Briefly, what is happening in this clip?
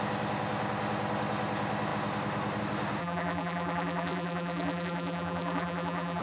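Fire truck's engine running steadily to power its raised aerial ladder, a constant low drone, with a few faint clicks.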